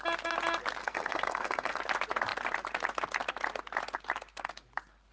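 A small crowd applauding a welcomed speaker: dense hand clapping that starts right away, thins out and dies away near the end.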